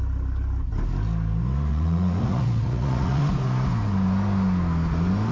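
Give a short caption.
Turbocharged Volvo wagon's engine heard from inside the cabin: idling steadily.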